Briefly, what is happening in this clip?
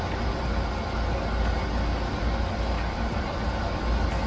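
Steady low hiss and hum of room background noise, unchanging throughout, with no distinct events.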